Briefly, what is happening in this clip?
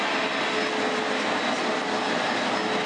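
Upright carpet cleaner running steadily: an even rushing noise with a constant whine from its motor.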